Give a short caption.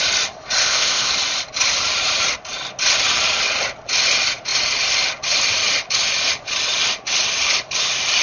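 Hand-held turning tool cutting a spinning redwood blank on a wood lathe.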